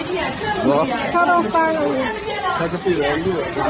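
Several people talking and exclaiming over one another, over a steady hiss of rushing floodwater.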